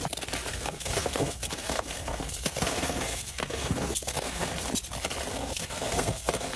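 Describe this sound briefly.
Dyed gym chalk blocks crushed and crumbled by gloved hands into soft powder: a dense, continuous run of dry crunching and crumbling, played back at double speed.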